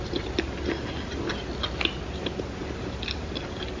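A bite into a Burger King fish sandwich, then chewing: faint scattered mouth clicks and soft crunches, several each second.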